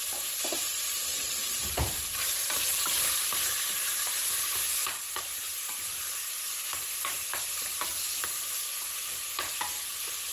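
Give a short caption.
Chicken pieces sizzling steadily as they brown in olive oil in a pressure cooker pot.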